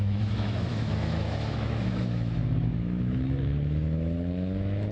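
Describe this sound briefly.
Rally car engine accelerating hard through the gears, its pitch climbing steadily and dropping back at each shift.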